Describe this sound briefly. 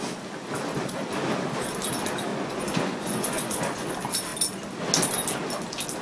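Two Siberian husky puppies play-fighting, with small dog vocal and breathing noises over scuffling on a fabric surface.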